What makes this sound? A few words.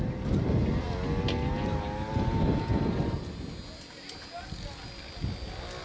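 voice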